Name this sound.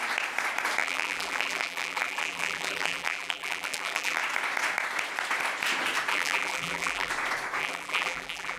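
applause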